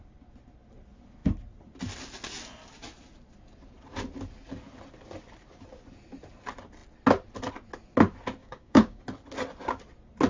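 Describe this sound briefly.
Cardboard trading-card box being opened by hand: seals and wrapping tearing, packaging crinkling, and many scattered light taps and clicks of cardboard being handled.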